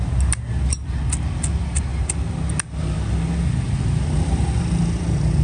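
Silver Zippo lighter's hinged lid being flicked open and shut, a run of sharp metallic clicks about two to three a second, ending with a louder click about two and a half seconds in. A steady low rumble of traffic runs underneath.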